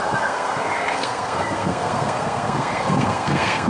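Steady rushing outdoor noise, with a few faint wavering bird calls over it in the first half.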